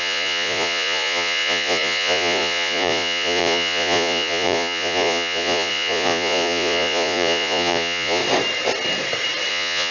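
Electric hand mixer running at its lowest speed, its beaters whisking wet cake batter in a steel bowl: a steady motor whine with a rhythmic swish of the beaters through the batter. The motor switches off near the end.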